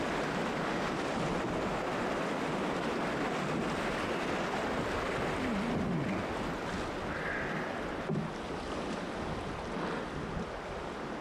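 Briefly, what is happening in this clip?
Rushing whitewater of a class II brook rapid heard from an open canoe running it, a steady hiss with occasional short louder splashes.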